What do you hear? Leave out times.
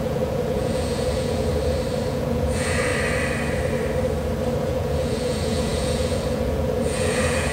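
A man's slow, deep breathing, faint.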